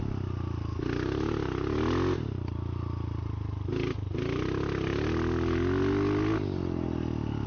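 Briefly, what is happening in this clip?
2014 Honda CRF125F dirt bike's single-cylinder four-stroke engine, fitted with a full FMF exhaust, revving hard and dropping back again and again as it is ridden through the gears, with a few sharp knocks and rattles from the bike over the ground.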